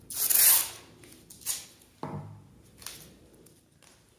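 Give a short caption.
Paper being handled on a table.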